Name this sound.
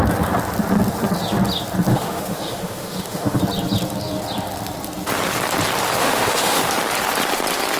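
rain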